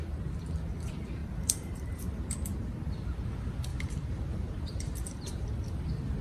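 Amazon parrot cracking pistachio shells with its beak: sharp, irregular clicks and cracks, the loudest about one and a half seconds in, over a low steady rumble.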